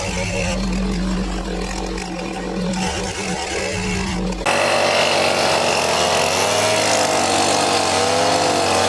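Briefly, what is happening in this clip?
Two-stroke STIHL chainsaw running and cutting through a log. For the first part it is a steadier, lower engine drone.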